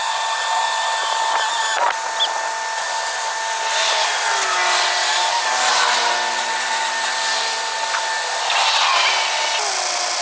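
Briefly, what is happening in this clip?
Tow truck winch running as it pulls a pickup truck out of a pond on a cable.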